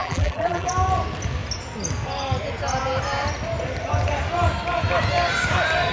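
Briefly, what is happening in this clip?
Basketball game in a big echoing gym: the ball bouncing on a hardwood court and players running, with voices of players and spectators calling out throughout. There are a few short, high squeaks.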